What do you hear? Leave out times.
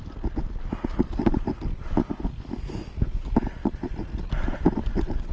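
Mountain bike rolling fast down a bumpy dirt trail.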